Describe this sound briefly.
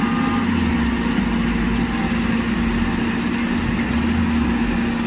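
Heavy diesel engine of a tracked excavator running steadily, a held droning tone over an uneven low rumble.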